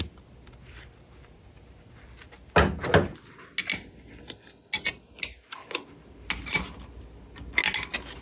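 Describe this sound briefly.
Hand tools and small metal engine parts clicking and clanking while a cam chain tensioner is fitted to a Honda XR200 engine.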